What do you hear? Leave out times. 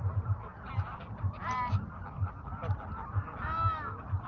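A flock of greylag geese honking, many short calls overlapping and repeating, some loud and close.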